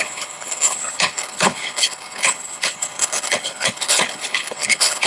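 Claw hammer striking nails in thin wooden poles: sharp, dry knocks at irregular intervals, about two a second, starting about half a second in.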